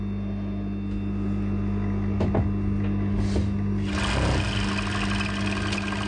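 Overlock sewing machine (serger) with its motor humming steadily; about four seconds in it runs for a couple of seconds, stitching a seam with a fast even patter, then stops.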